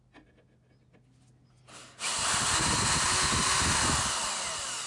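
A power drill boring into steel angle iron clamped in a bench vise. It starts loud about two seconds in, with the rough rattle of the bit biting the metal, and eases off slowly toward the end.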